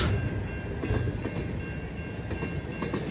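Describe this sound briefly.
Container wagons of a long intermodal freight train rolling past.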